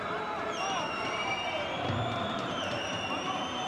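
Football stadium crowd, a steady murmur of many voices, with long high-pitched whistles carrying over it.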